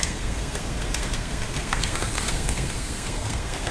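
Typing on a computer keyboard: an irregular run of key clicks as a line of code is retyped.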